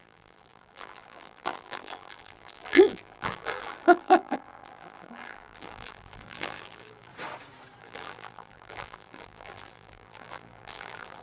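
Footsteps on a gravel path, slow and irregular, after a few short bursts of voice about two and a half to four seconds in.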